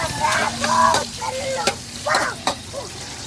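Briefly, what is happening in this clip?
Metal spatula scraping and clinking against a steel wok as diced pork fries and sizzles. Several sharp clinks stand out.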